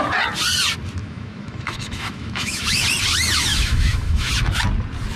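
Hands scooping and working damp groundbait in a bucket, a dry rubbing and scraping sound: a short swish just after the start, then a longer stretch of rubbing from about two and a half seconds in.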